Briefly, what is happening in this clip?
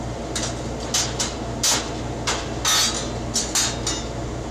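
Cut steel pieces clanking against the steel slats of a plasma cutting table as they are knocked loose by hand, over a steady machine hum.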